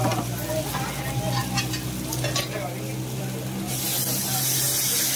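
Light clinks of steak-and-rice sizzling plates being handled. About four seconds in, a loud hiss of sizzling starts as gravy is poured onto the hot plates.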